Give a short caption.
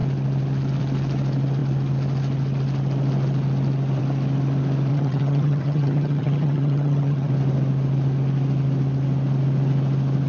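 Robinson R44 helicopter's rotors and piston engine running with a steady low hum and rushing noise, heard from inside the cabin as it comes in low to land.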